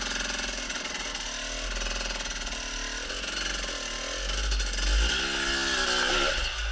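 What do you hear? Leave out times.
Off-road enduro motorcycle engine revving up and down in short bursts as the bike is worked slowly over rocks and logs, with knocks and clatter from the bike bouncing over the rough ground.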